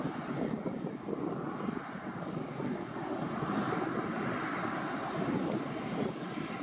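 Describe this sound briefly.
Jet engines of a Boeing 737-800 running as the airliner taxis and lines up on the runway.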